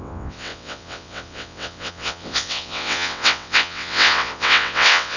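Crinkling and rustling of a laptop's protective packaging wrap as it is peeled off, a quick run of crackles and light taps that gets louder past the middle.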